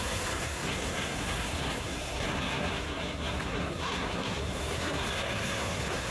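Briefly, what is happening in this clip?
A railway train running past, a steady noise with no clear beats.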